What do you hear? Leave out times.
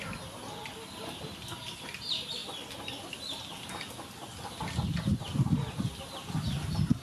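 Shrimp-topped, egg-battered bread deep-frying in hot oil, crackling and popping.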